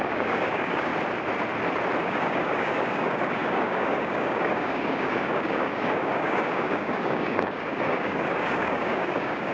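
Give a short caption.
Steady rush of wind on the microphone mixed with the tyre noise of a mountain bike being ridden, unbroken throughout.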